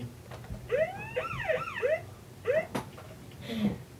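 A child's voice making a quick string of high, rising-and-falling whoops, like a siren imitation, about a second in, then one more short whoop near the end.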